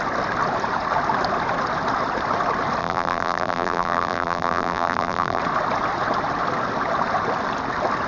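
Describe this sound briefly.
Small creek water spilling down a short rock chute into a shallow pool: a steady splashing and babbling that holds even throughout.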